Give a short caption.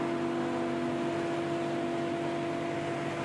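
Kulmec KE-120 portable air compressor, driven by an electric motor, running steadily with a constant, even hum.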